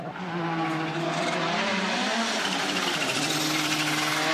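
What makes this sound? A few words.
rally car engine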